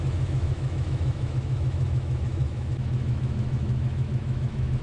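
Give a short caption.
Mazda RX-7 FD rotary engine idling, with a steady low hum and rapid pulsing from the exhaust. Its tone shifts abruptly a few times.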